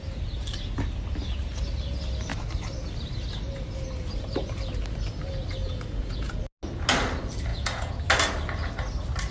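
Patas monkey chewing pieces of red bell pepper: scattered small crunches and clicks over a steady low rumble, with two louder crunchy crackles just after a brief drop to silence about six and a half seconds in.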